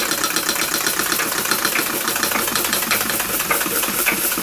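Wilson S2 model steam engine running in a rapid, even beat of small exhaust puffs from its piston. The small two-wick burner is not giving it enough heat, so it is running short of steam pressure.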